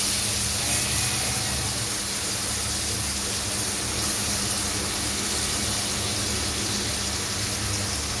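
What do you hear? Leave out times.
Beef steaks frying in melted margarine in a small pan on a gas burner, a steady sizzle over a constant low rumble and hum.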